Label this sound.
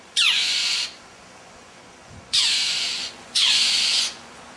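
mockingbird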